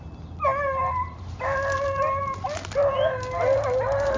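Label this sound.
beagle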